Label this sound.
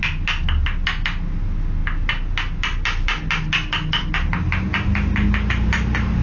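mallet and chisel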